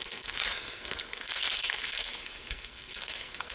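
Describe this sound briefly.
Hands squeezing, crushing and crumbling damp gym chalk mixed with water in a metal bowl: irregular soft crunches and squishes of powdery clumps.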